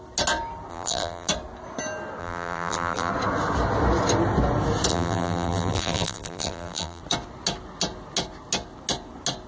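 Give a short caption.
Sharp metallic clicks of a wrench working the bolts of a car's rear disc brake caliper.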